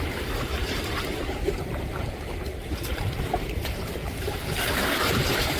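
Wind buffeting the microphone over the wash of sea waves, the surf swelling louder about four and a half seconds in.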